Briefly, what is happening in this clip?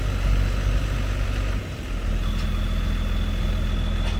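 Tractor and pickup engines running steadily under load as the stuck service truck is towed out on a chain.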